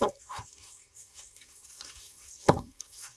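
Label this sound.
wooden logs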